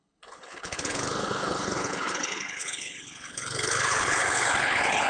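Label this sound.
lawn mower engine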